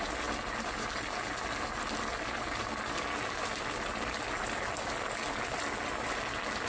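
Spicy braised mackerel (godeungeo-jorim) sauce bubbling in a shallow pan: a steady fizz of many small popping bubbles.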